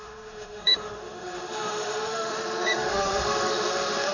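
Hum of the L109 Pro brushless quadcopter's motors and propellers, wavering in pitch and growing louder partway through. Short beeps sound every two seconds, the repeating alarm of a drone flown while its battery runs down.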